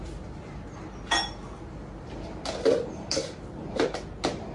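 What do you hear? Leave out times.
Knocks and clicks of a mixer-grinder jar being handled: its lid put on.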